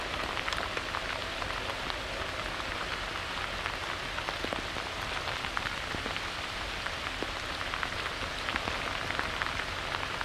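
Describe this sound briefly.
Steady rain falling, with a dense patter of raindrops close by. A faint, low, steady hum runs underneath.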